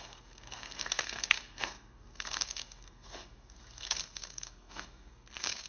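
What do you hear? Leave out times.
Hands squeezing and kneading blue slime.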